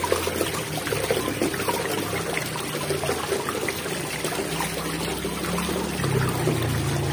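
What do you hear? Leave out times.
Water pouring and trickling down an artificial rock waterfall fountain into its basin, a steady splashing.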